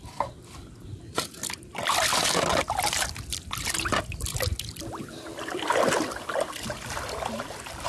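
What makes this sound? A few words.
water splashing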